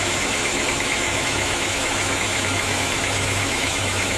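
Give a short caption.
Band sawmill running, a steady mechanical noise from the motor and blade.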